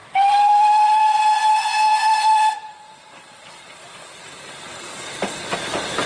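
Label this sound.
steam train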